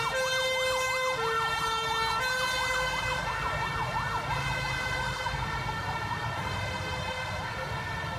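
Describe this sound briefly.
Several fire truck sirens sounding at once: a rapid yelp repeating throughout, overlaid with slow wails that rise and fall.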